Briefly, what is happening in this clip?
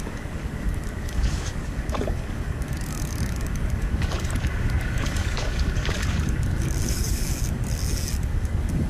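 Wind rushing over the microphone.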